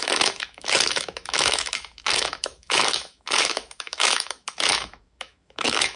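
A sealed plastic bath-ball sachet crinkling as hands squeeze and flex it: about a dozen short crinkles, one every half second or so.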